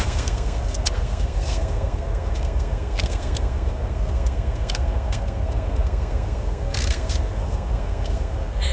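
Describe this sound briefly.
A car's steady low running rumble heard from inside the cabin.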